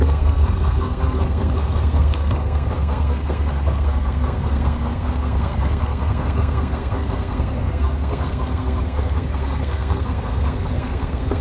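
Halo Rover self-balancing hoverboard rolling along a concrete path: a steady low hum from its electric drive and tyres, with a couple of faint ticks.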